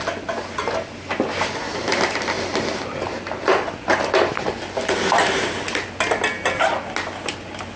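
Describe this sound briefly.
Plastic clicks and knocks from a toy dump truck being handled and pushed about on a rug, with soft rustling between the knocks.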